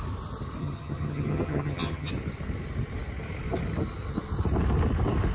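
John Deere farm tractor's diesel engine running under load as its front-loader bucket pushes a steel fence panel into the ground, with wind buffeting the microphone. A few short sharp clicks come through, about a quarter of half a second in and twice around one and a half seconds in.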